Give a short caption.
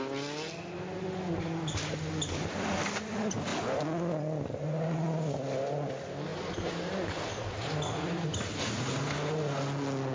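World Rally Cars' turbocharged four-cylinder engines at full throttle on a gravel stage, several cars passing in turn, the engine note climbing and dropping again and again through gear changes and lifts.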